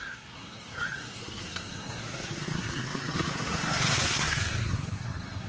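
A motor vehicle passing on the road, its engine and tyre noise swelling to a peak about four seconds in and then fading.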